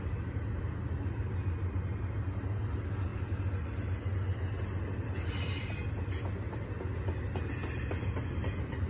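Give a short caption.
Double-stack intermodal container train rolling past close by: a steady low rumble of well cars on the rails.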